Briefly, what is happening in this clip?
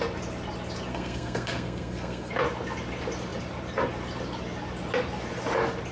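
A small screwdriver clicking and scraping against screws and a metal equipment case as the cover screws are backed out: a dozen or so sharp, irregular clicks over a faint steady hum.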